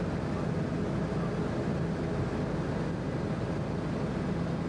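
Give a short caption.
Helicopter engine and rotor noise heard from on board: a loud, steady drone that does not change.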